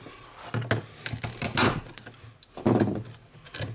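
Clicks and scrapes of fingers prying a surface-mount IC chip off a circuit board, its pins already cut through with a chisel. The sharp clicks bunch up near the middle and again about three seconds in.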